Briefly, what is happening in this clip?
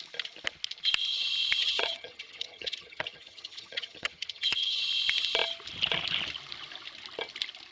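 A scuba diver breathing through a regulator underwater.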